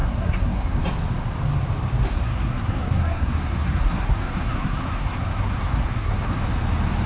Montreal: Queen Mary & Victoria - Queen Mary & Victoria
equipment used: M-Audio MicroTrack II
exploring stream on chemin queen mary